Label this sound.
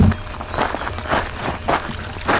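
footsteps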